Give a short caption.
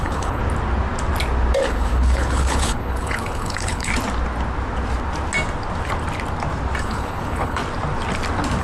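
Wooden spoon stirring a thick red chili seasoning paste in a stainless steel bowl.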